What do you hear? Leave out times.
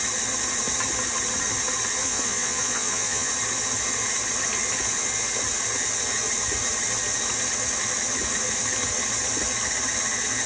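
KitchenAid Artisan stand mixer motor running steadily as its dough hook kneads bread dough.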